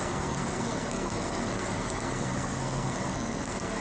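Marinated chicken drumsticks sizzling steadily on a grill rack over hot charcoal, with a single sharp click about four seconds in.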